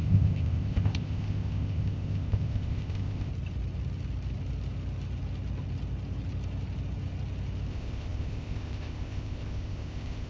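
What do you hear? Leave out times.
Inside the cab of a 2008 Chevrolet Silverado 2500HD with the 6.0-litre gas V8, driving steadily: a low engine drone with road noise from the tyres on the slushy road, and a couple of faint ticks.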